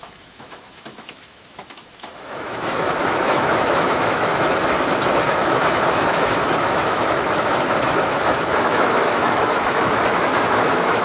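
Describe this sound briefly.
Rain falling, quieter for the first part with scattered drips.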